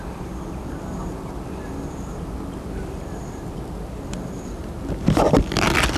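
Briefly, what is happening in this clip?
A few sharp clatters and crunches from a meal of food and tableware being handled, in short clusters.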